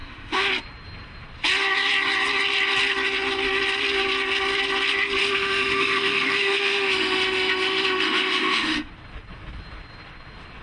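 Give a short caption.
Union Pacific 844, a 4-8-4 Northern steam locomotive, blowing its chime steam whistle, several tones sounding together.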